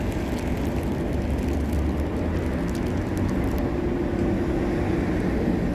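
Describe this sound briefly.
Steady low rumble of street traffic.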